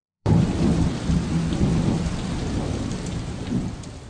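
Thunderstorm: heavy rain hissing steadily with low thunder rumbling beneath it. It starts suddenly about half a second in and eases off slightly toward the end.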